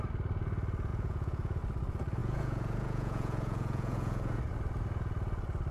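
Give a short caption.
Bajaj Dominar 250 motorcycle's single-cylinder engine running steadily while being ridden, a rapid even pulse of firing strokes.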